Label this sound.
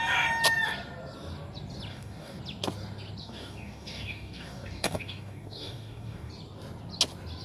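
rooster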